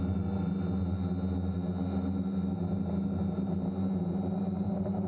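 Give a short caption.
DJI F550 hexacopter's six brushless motors and propellers running steadily in flight, heard from a camera mounted on the airframe: a constant, even hum.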